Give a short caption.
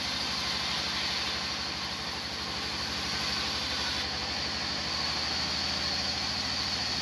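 Large sawmill band saw running steadily while ripping a thick wooden plank fed by hand through the blade: a continuous high whine over a low motor hum.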